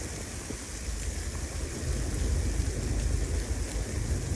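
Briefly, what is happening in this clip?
Steady hiss and patter of wet snow falling on the tent and the surrounding woods during a snow storm.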